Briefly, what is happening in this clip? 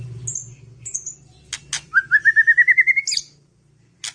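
White-rumped shama singing in separate phrases.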